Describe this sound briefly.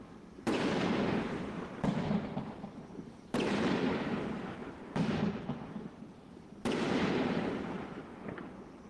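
Mad Ox Watermelon Moonshine (OX506) fireworks cake firing.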